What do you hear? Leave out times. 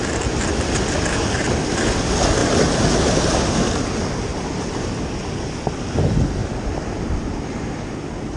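Ocean surf washing and breaking over the rocks of a jetty, with wind buffeting the microphone.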